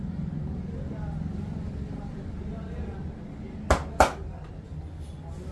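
Two sharp clicks about a third of a second apart from the barber's hands working the client's upper back during a massage. They sound over a steady low hum and faint background voices.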